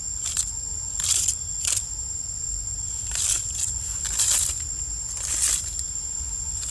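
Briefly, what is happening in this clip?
Crinkling and crackling of plastic as a long-tailed macaque handles a green plastic wrapper, in sharp irregular clicks, over a steady high insect drone.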